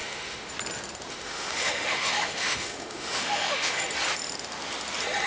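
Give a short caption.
Spinning reel being cranked in short, uneven spells while a hooked pike is played in on the line.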